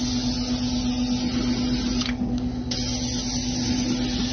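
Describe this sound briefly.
Krylon aerosol spray-paint can hissing in bursts as a quick coat goes on.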